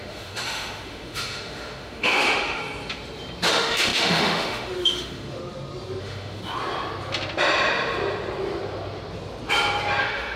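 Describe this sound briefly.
A man breathing hard and grunting through pec deck reps, with knocks from the machine's weight stack.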